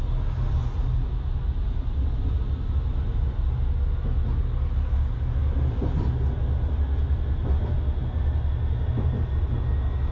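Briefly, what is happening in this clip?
Pragoimex T3R.EV tram running on the line, heard from the driver's cab: a steady low rumble of wheels on the rails with a high steady whine.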